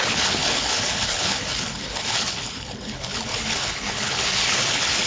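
Thin clear plastic produce bag crinkling and rustling as a hand handles the vegetables inside it, in a few crackly bursts, the loudest just after the start.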